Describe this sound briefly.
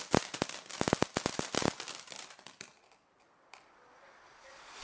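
Ground fountain fireworks spraying sparks with dense, rapid crackling pops.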